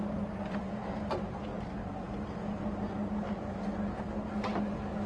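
Fishing boat's engine running with a steady low hum while trolling, with a couple of faint clicks about a second in and again near the end.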